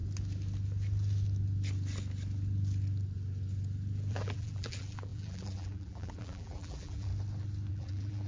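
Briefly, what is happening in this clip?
Hands pulling sweet potato vines and roots out of a container of potting soil: leaves and stems rustling, with scattered crackles and ticks as roots and clumps of soil break loose, over a steady low hum.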